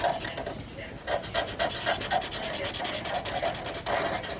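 Felt-tip Sharpie marker scrubbing on paper in short, quick back-and-forth strokes, about four or five a second, as a small circle is colored in solid. Faint.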